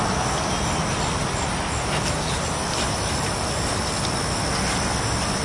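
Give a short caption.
Steady high insect chirring, with a faint low hum underneath.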